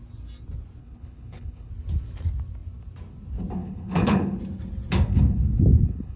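Galvanized sheet-metal duct fitting being handled and shifted: a few light ticks, then heavier clanks and thuds of thin metal around three and a half to five and a half seconds in.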